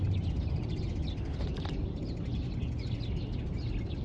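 Birds chirping in many short, quickly repeated notes, over a steady low rumble, with one sharp click just under two seconds in.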